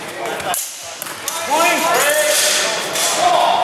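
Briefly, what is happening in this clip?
Indistinct voices and short calls echoing in a large sports hall.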